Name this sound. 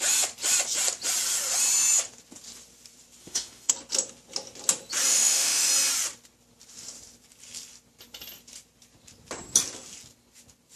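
cordless drill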